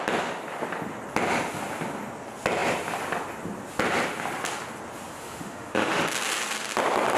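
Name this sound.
fireworks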